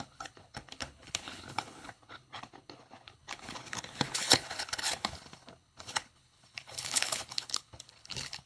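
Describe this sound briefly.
A small cardboard blind box being torn open and a clear plastic wrapper crinkled and ripped, in scattered bursts with pauses.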